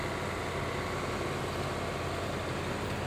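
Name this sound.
tractor engine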